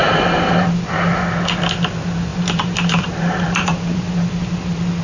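Typing on a computer keyboard: a few separate keystrokes entering a short word, over a low steady hum and after a brief hiss at the start. The sound cuts off suddenly near the end.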